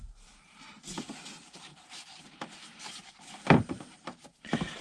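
Hands working loose plastic airbox parts in a car's engine bay: faint rubbing and scraping, a low thud right at the start and a sharper knock a little before four seconds in.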